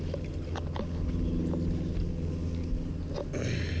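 Water sloshing as a crappie is handled in a plastic tub of lake water and lifted out onto wooden dock boards, with a knock about a second in and another near the end, followed by a splash and dripping. A steady low engine hum runs underneath throughout.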